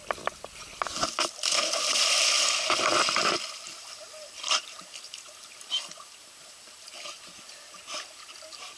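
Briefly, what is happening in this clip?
Pool water splashing as dogs jump in and swim.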